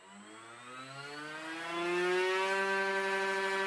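HobbyKing 3.5 brushless RC motor spinning a 9x6 two-blade propeller up to full speed: a whine rising in pitch over about two seconds as a test board ramps up the throttle, then holding steady at top speed. It cuts off suddenly near the end.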